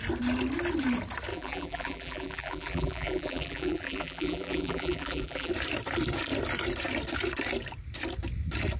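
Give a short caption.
A cow being milked by hand: milk squirting into the pail in quick rhythmic streams, with a few short pauses.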